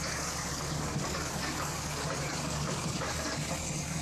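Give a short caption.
Diesel engine of a JCB tracked excavator running steadily.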